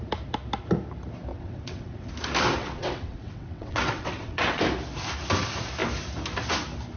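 Handling noises: a few light clicks and knocks at the start, then several brief scraping and rustling sounds of things being moved about.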